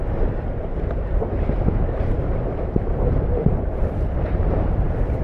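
Steady wind noise on the microphone and water rushing along the hulls of a Tornado catamaran under sail, with a couple of faint ticks near the middle.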